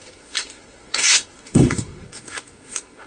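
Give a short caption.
Blue painter's tape being pulled off its roll and torn, in a few sharp rips with rustling handling in between.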